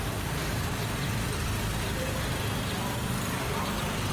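Steady low rumble of distant city traffic, an even background noise with no distinct events.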